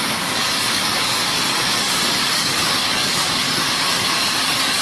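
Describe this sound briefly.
Steam traction engines moving slowly while hauling a heavy low-loader, with a steady hiss of steam.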